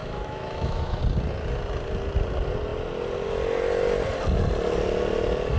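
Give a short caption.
Motorcycle engine running under way on a steep uphill road.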